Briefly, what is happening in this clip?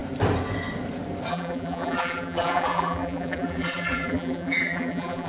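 Batter-coated chicken pieces deep-frying in hot oil in an iron wok: a steady sizzle and bubbling, with a few short, louder knocks.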